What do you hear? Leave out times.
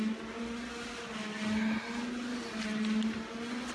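Heavy breathing through a firefighter's SCBA facepiece during a hard stair climb, with short airy puffs from the mask, over a steady, rhythmically pulsing hum and a few light clicks.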